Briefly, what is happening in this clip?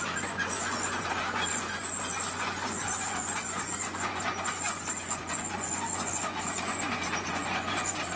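Dump truck's diesel engine running steadily while it tips a load of crushed rock, the rock sliding and pouring off the raised bed.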